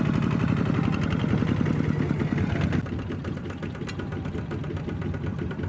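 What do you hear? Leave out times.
Single-cylinder diesel engine of a Kubota two-wheel walking tractor running steadily with a fast, even firing beat as it pulls a trailer loaded with rice sacks.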